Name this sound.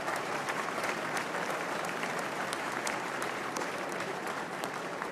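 applause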